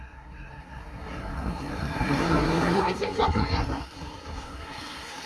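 Amtrak Hiawatha passenger train, a Siemens Charger diesel locomotive with three coaches, passing close by at speed. Its rumble and rail noise build to a peak about halfway through, then ease to a steadier rolling noise as the coaches go by.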